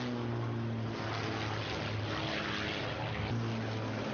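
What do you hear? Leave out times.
Propeller aerobatic plane's engine running hard overhead.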